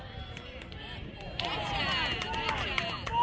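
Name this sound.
baseball bat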